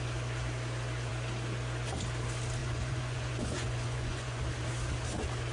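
Cardboard flaps of a large shipping box and its styrofoam lid being handled, giving three short knocks and scrapes, the loudest near the end, over a steady low hum.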